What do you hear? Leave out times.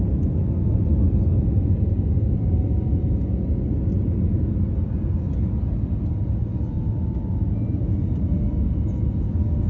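Jet airliner cabin noise during the takeoff and climb, heard from a window seat beside the wing: a steady, loud, low rumble of the turbofan engines and rushing air.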